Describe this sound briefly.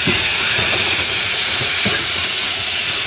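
Coffee Pot vertical-boiler steam locomotive hissing steam as it shunts a hopper wagon.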